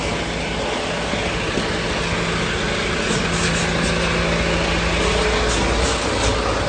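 Coach's diesel engine idling steadily, left running while the coach stands at the stop.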